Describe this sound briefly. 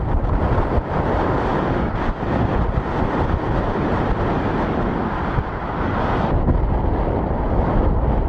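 Wind rushing and buffeting over the microphone of an action camera on a bicycle riding downhill at speed, loud and steady with brief flutters.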